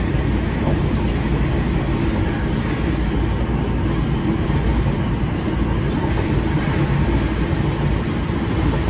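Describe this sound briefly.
Hankyu 7000 series electric commuter train running at speed, heard from inside the front cab: a steady, even running noise of wheels on rail and running gear, with a faint low hum underneath.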